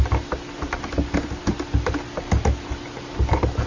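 Typing on a computer keyboard: irregular key clicks, several a second, with a short pause about three seconds in.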